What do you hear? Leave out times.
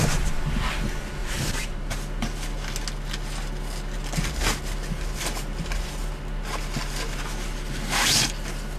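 Fabric rustling as a sleeping bag is spread out and clothes are handled and folded, with scattered soft knocks and bumps, over a steady low hum.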